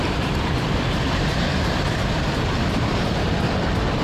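Steady rush of ocean surf breaking on a beach, with wind.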